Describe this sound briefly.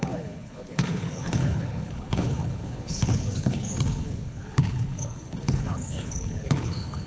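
Basketball game sounds in an echoing gym: a ball bouncing on the hardwood floor, short high sneaker squeaks, and voices of players and spectators calling out.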